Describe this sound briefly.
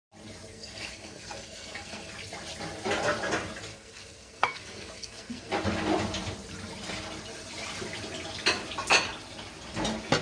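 Pabda fish cooking in a pan: frying sizzle.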